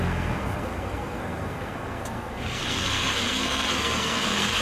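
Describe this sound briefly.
A motor vehicle's engine hums low.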